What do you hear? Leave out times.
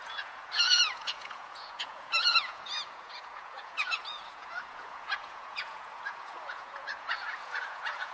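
Seagulls calling: a flock gives many short squawking calls over a steady background hiss.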